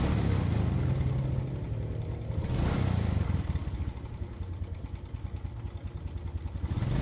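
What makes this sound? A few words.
motorcycle engine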